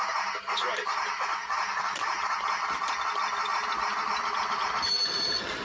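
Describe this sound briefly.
OO gauge model diesel locomotive running past at close range.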